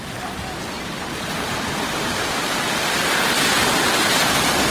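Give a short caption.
Surf washing ashore: a steady rush of water.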